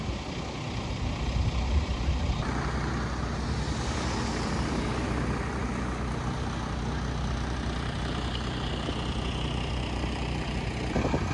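Heavy vehicle engines running steadily as a low hum. Wind gusts buffet the microphone near the end.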